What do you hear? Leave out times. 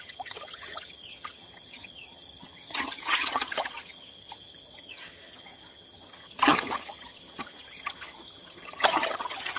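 Water splashing and trickling.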